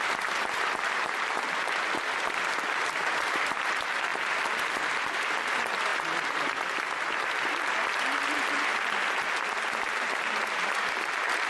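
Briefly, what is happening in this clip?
Audience applauding: many hands clapping, breaking out suddenly and holding steady.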